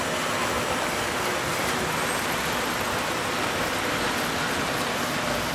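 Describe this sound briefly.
Several toy electric trains running at once on metal track: a steady whirring rumble of motors and wheels.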